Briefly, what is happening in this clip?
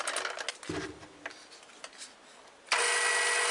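Small benchtop metal lathe running with a steady whine while a metal rod is turned down.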